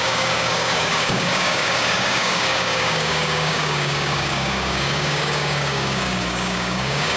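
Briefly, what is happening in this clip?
Bobcat S220 skid-steer loader's diesel engine running hard as it pushes and scoops dirt, its pitch rising and falling again and again, with a couple of brief knocks.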